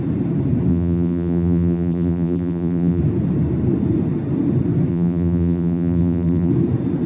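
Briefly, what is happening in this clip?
Cabin noise aboard a Boeing 737-800 airliner: a steady low rumble of engines and airflow that holds even throughout.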